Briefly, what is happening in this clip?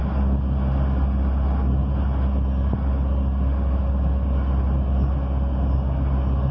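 Dubai Metro train running along its track, heard from inside the cabin: a steady low rumble with a faint hum.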